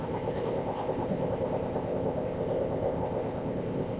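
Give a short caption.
Passenger train running away down the main line.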